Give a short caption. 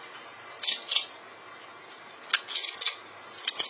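Squirrel cracking and chewing peanut shells.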